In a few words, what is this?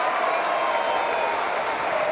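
crowd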